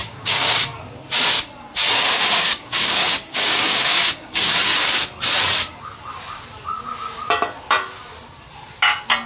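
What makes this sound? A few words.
spray gun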